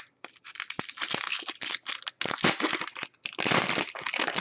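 Foil wrapper of a football trading card pack crinkling and tearing as it is opened by hand, a dense run of sharp crackles, loudest in the second half.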